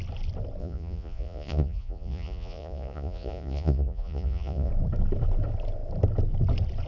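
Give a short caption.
Kayak paddle strokes dipping and splashing in the water, with a steady low rumble under them.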